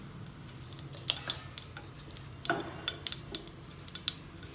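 Melted ghee heating in a hot nonstick pan, crackling with small irregular pops and ticks, over a faint low steady hum.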